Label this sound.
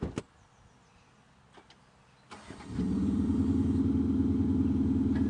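car engine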